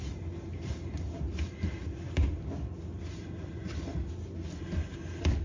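Hands kneading a stiff, elastic dough, with two dull thumps about three seconds apart as the dough is pressed or slapped down against the work surface, and soft rubbing and handling sounds between them.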